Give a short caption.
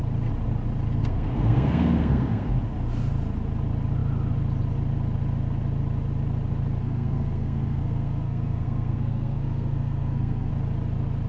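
Mercedes E250's 2.2-litre four-cylinder diesel idling, heard from inside the cabin.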